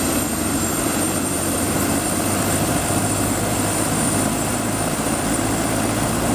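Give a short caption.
Airbus H125 (AS350 B3e Esquilo) helicopter running on the ground with its main rotor turning.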